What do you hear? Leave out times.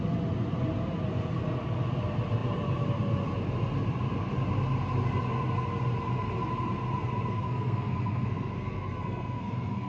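Electric suburban passenger train running at a station platform.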